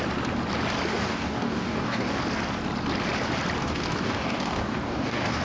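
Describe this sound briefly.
Bass boat running at speed across choppy water: steady outboard motor drone with water rushing and splashing along the hull and wind on the microphone.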